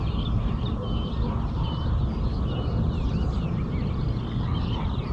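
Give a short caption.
Many small birds chirping and whistling together in a dawn chorus, in quick overlapping phrases, over a steady low rumble.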